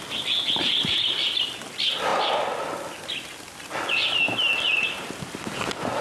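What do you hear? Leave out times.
Songbirds chirping.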